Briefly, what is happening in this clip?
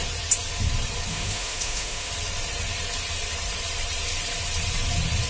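Vegetable spring rolls deep-frying in hot refined oil in a kadhai on a high flame.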